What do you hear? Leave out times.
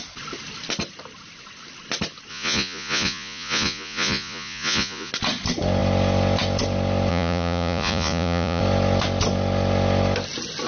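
Nails being driven into bamboo floor slats: around two dozen sharp, separate shots in irregular groups.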